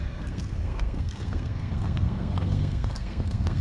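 Footsteps of a person walking, heard as irregular short clicks, two or three a second, over a low steady rumble on a handheld phone's microphone.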